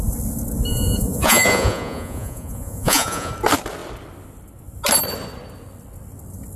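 Four 9mm pistol shots from a Glock 45, with steel targets ringing after the hits. The shots are spread out, with the second and third about half a second apart; a faint short beep comes just before the first.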